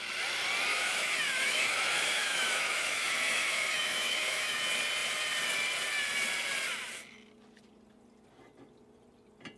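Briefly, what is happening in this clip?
Cordless drill spinning a brush inside a two-stroke outboard's cylinder bore to scrub out grit left from plateau honing. Two runs of a steady whine.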